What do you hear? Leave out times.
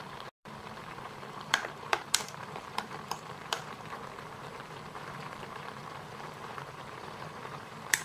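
Stir-fried spaghetti sizzling steadily in a hot pan, with scattered sharp clicks of a utensil against the pan.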